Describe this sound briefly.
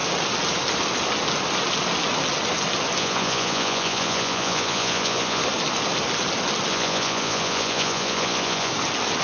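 Steady rain falling on a car's roof and windshield, heard from inside the cabin.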